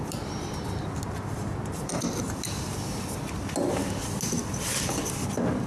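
Hands working the fuel line and inline fuel filter free from an ATV's fuel switch: scattered light metallic clinks and three louder knocks, about two, three and a half and five and a half seconds in.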